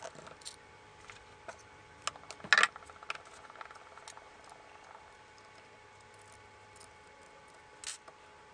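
Handling noise as a Kral Puncher Jumbo air rifle is taken apart on a wooden desk and its wooden stock comes off: scattered light clicks and taps, one louder knock about two and a half seconds in, and a sharp click near the end.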